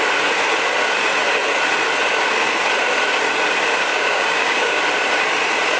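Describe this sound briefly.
A Diva hair dryer switched on and blowing steadily, a loud rushing whine, drying the freshly sprayed wig lace so it turns tacky.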